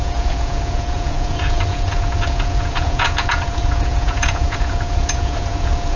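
A quick run of small sharp clicks and taps, thickest about one and a half to three seconds in, with a couple more later, over a steady thin whine and low rumble.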